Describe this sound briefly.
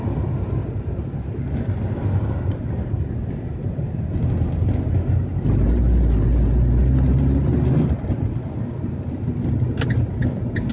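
Car engine and road noise heard inside the cabin while driving, swelling and easing as the car speeds up and slows.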